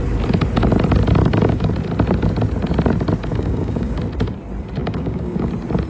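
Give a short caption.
City bus driving.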